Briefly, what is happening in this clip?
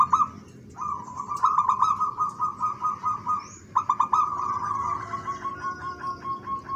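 Zebra dove singing.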